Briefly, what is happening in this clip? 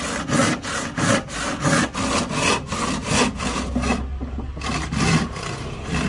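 Hand saw cutting through a rosewood blank in steady back-and-forth strokes.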